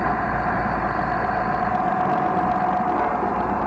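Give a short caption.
Vehicle engines running steadily in the pit area of a demolition derby.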